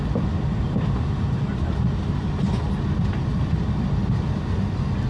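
Steady low rumble of an Airbus A350-900's cabin while the airliner is parked at the gate, with a few faint clicks.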